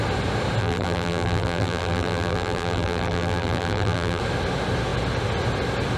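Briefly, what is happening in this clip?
A car being driven: steady engine and road noise, heaviest in a low rumble.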